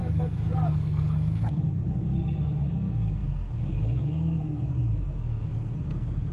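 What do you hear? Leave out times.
A Toyota Tacoma's engine running steadily as it crawls over boulders.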